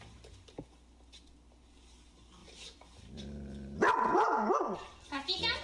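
A dog's loud wavering whine-howl about three and a half seconds in, its pitch rising and falling three times over about a second, after a quieter stretch.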